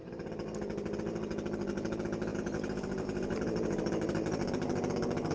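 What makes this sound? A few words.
chainsaw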